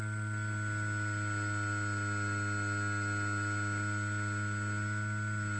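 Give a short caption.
Electric motor and propeller of a HobbyZone Super Cub RC plane heard close up from an onboard camera.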